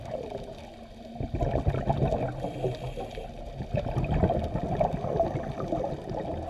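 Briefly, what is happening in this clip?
Scuba regulator breathing heard underwater.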